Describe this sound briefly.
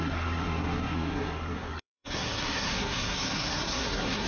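Tractor engine running steadily, heard from inside the cab as a low, even hum.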